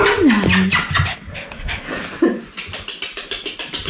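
A dog panting quickly and evenly, close by, with a short falling vocal sound near the start.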